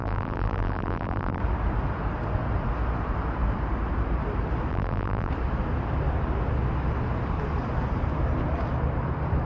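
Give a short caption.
Steady outdoor background noise with a constant low hum of road traffic, even throughout, with no distinct events.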